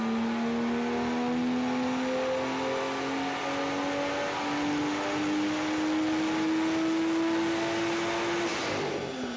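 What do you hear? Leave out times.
BMW M2's turbocharged N55 inline-six running on a dyno. It revs up and down a couple of times, holds at steady revs.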